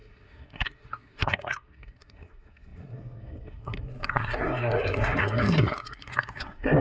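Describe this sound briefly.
Water heard underwater, gurgling and sloshing around a swimming snorkeler.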